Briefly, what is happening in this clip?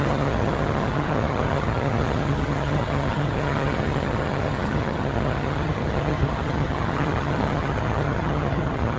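Ocean surf breaking on the beach, a steady wash of noise, with wind buffeting the phone's microphone in low gusts a few times.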